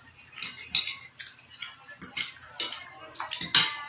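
Eating sounds at a table: irregular light clicks and crunches from fried chicken being pulled apart and chewed, with plates and cutlery, the loudest click a little before the end.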